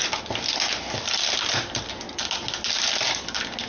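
Crinkling and crackling of a shiny bar wrapper being pressed open while a knife cuts through the chocolate-coated bar on a plastic cutting board, in irregular bursts.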